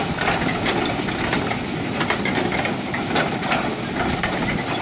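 Light clicks and knocks from a string of empty steel cane wagons being hauled by water buffalo on narrow portable field track, over a steady hiss.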